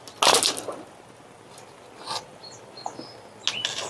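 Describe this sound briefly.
Tin snips cutting the aluminum edge strip of a micro-mesh gutter guard: a few light clicks.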